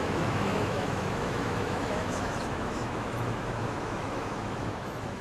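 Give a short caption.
Street traffic and a bus engine running, heard from a moving city tour bus.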